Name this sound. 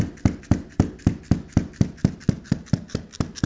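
dead blow mallet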